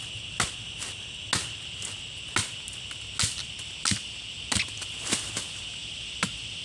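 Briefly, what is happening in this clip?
Machete blade chopping into a wooden pole.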